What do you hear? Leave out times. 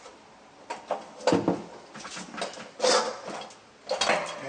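Pliers clinking and clanking against the metal fitting of a braided flex line and the water heater's metal top while the connection is tightened: about five separate metallic knocks, the last with a brief ring.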